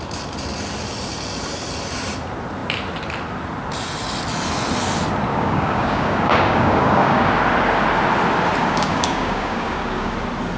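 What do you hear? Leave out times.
Aerosol lubricant can spraying in several hissing bursts onto a crankshaft main bearing cap during engine assembly. Metal parts clink and clank against each other.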